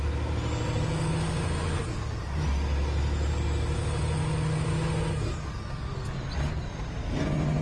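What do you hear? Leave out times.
A Freightliner Classic's Detroit Diesel 12.7-litre engine pulling through the gears, heard inside the cab. The engine note breaks off briefly at each of three upshifts, and a high whine climbs with the revs in each gear. The engine runs smoothly, a "purr" to the owner, on a fresh tune.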